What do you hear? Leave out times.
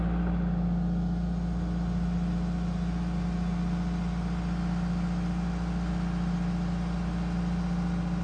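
John Deere 120 excavator's diesel engine running at a steady speed while the machine travels.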